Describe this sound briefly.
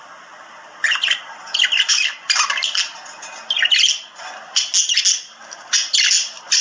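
A bird calling over and over in short, high calls, in irregular bursts with brief pauses between them.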